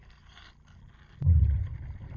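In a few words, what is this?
scuba bubbles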